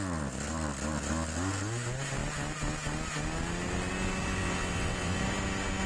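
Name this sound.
brush cutter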